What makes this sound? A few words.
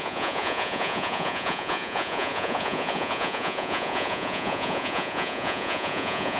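train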